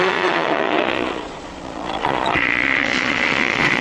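A car driving in, loudest at first and fading over the next two seconds, with a few clicks after halfway.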